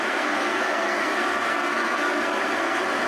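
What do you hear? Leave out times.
Front-loading washing machine on a 60 °C cotton wash, its drum tumbling a soaked blanket with water sloshing and a steady motor hum.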